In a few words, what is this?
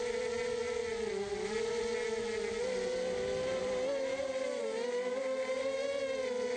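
quadcopter motors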